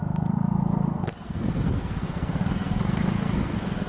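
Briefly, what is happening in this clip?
Street traffic.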